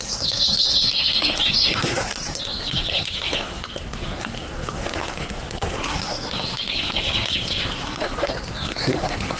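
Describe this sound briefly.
Campfire crackling with many small sharp pops over the steady rush of a river.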